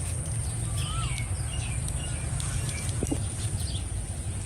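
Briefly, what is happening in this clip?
Outdoor ambience: scattered short bird chirps and a brief rising whistle over a steady low rumble and a constant high-pitched hiss.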